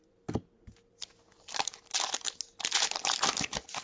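A foil hockey-card pack wrapper torn open and crinkled by hand, in two crackling bursts over the second half. Before it come a couple of short clicks as cards are handled.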